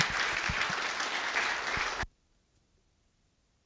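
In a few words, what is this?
audience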